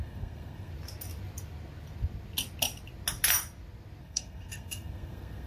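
Metal hand tools clinking against each other and the concrete floor as they are handled: a few scattered light clicks, then a quick cluster of sharp metallic clinks between about two and three and a half seconds in.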